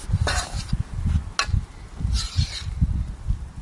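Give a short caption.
Spoon scraping and knocking against a metal camping pot while stirring thick mashed potatoes, in irregular short scrapes and sharp clicks.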